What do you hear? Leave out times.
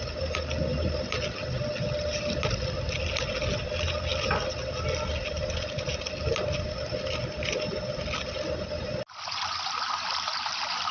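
Bubble wrap squeezed by hand.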